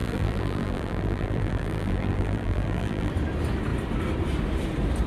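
Freight train tank cars rolling past close by: a steady, low rumble of steel wheels on the rails.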